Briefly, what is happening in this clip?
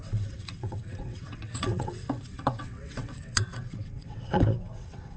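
Irregular clicks, knocks and clatter of hoses, metal intake parts and hand tools being handled in a car's engine bay while the intake plumbing is taken off.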